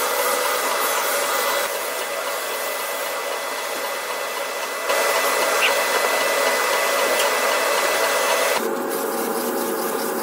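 Hand rubbing and sanding on a walnut wooden box, a steady scratchy hiss with a thin high whine underneath, changing abruptly about 1.5, 4.5 and 8.5 seconds in.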